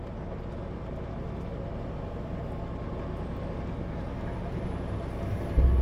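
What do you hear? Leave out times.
Kenworth W900L semi truck running steadily on the highway, heard inside the cab as a low engine and road hum.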